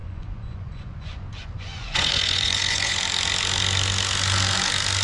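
A power tool runs loudly with a steady whine for about three and a half seconds, starting and stopping abruptly, and a thump follows near the end. A few light clicks come just before it.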